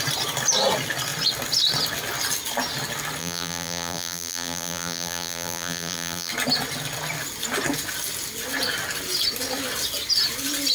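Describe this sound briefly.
Water splashing from a pipe into a concrete cattle trough.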